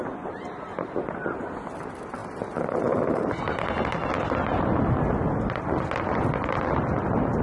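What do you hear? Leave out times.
Fireworks going off.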